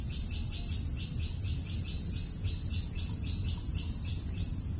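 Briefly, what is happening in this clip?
A steady, high insect chorus of crickets or cicadas, over a low rumble.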